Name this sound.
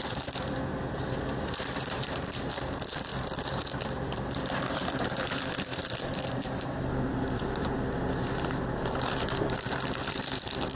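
food preparation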